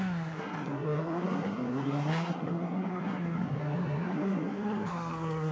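Seat Leon touring-car engine running hard at high revs, its pitch climbing and dropping with the throttle and gear changes. About four and a half seconds in, the sound switches abruptly to another car's engine, falling in pitch and then holding steady.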